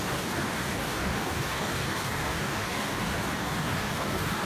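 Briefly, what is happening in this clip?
Heavy hailstorm: a dense, steady roar of hailstones pelting down, very loud and near the recording's limit.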